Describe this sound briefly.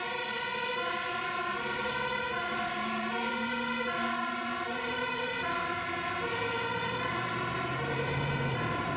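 Fire engine's two-tone siren alternating steadily between a high and a low pitch as the truck approaches.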